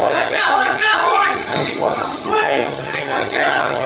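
Indistinct speech of several people, talk that the recogniser could not make out as words, most likely from spectators close to the microphone.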